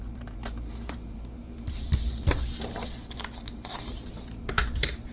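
Small scissors snipping off the part of a paper sticker that overhangs the edge of a planner page: a run of light snips and clicks, with paper rustling as the page is handled.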